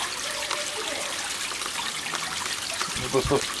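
A steady hiss from potassium permanganate and glycerol reacting and smoking inside a cardboard tube, with a brief low voice sound a little after three seconds in.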